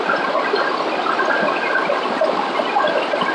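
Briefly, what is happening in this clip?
A shallow rocky stream running over stones.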